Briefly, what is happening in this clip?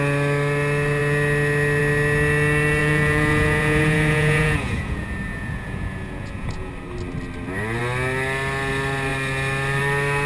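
Small 50cc moped scooter engine heard from the rider's seat, throttled on and off. It runs at a steady high drone.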